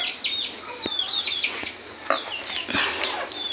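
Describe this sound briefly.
Desi chickens clucking and calling, with many short high calls throughout; a rooster crows.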